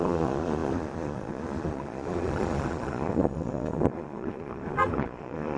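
Wind rushing over a helmet camera's microphone with the noise of road traffic while cycling. A short car-horn toot sounds about five seconds in.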